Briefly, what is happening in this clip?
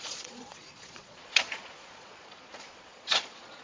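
Barefoot footsteps on dry leaves and grass, with a few sharp crackles and snaps.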